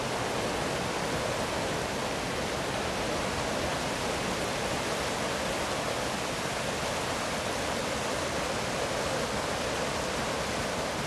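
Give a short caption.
Canal water spilling over a long concrete weir in a continuous sheet and churning into white water below: a steady rush.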